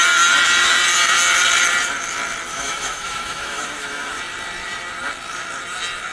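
Off-road motorcycle engines buzzing under throttle, close to the camera. The sound is loudest for about the first two seconds, then drops to a lower steady drone.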